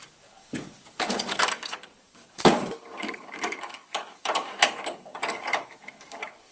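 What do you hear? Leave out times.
Rear door latch handle of a 1954 Land Rover Series 1 worked by hand.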